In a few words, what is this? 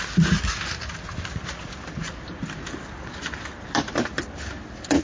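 rustling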